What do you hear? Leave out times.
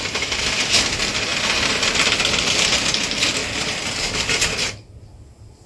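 HO scale model train running on its track.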